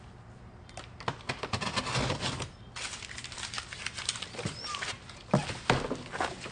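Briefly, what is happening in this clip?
Large cardboard shipping box being cut open with a utility knife and torn by hand.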